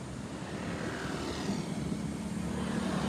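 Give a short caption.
Wind rushing on the microphone and road traffic while riding a bicycle along a highway.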